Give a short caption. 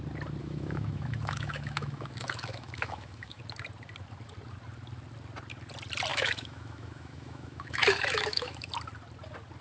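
Water splashing, trickling and dripping as gravel is washed in a gold pan in a shallow stream and the pan is tilted to drain.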